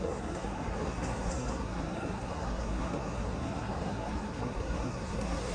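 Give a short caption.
A steady, loud rumbling noise with muffled, indistinct voices in it.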